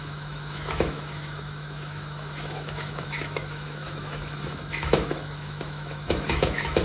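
Long metal spoon stirring a thick, cooking apple-molasses and starch mixture in a stainless steel pot, with occasional clinks and scrapes of the spoon against the pot, several close together near the end. A steady low hum runs underneath.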